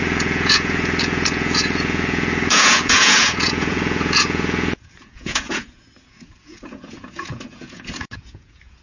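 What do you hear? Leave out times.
Power impact wrench hammering in short bursts over a steady machine hum while the bolts of a backhoe rear-axle brake housing are taken out, with metal clinks between bursts.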